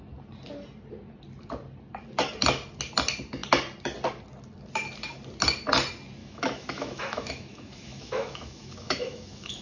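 A utensil scraping and clinking against a bowl in irregular strokes as glue and activator are stirred into slime. The strokes start about one and a half seconds in.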